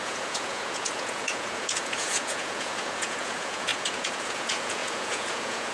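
Eating sounds from people eating biryani rice by hand from metal plates: scattered small clicks and smacks, irregular and brief, over a steady background hiss.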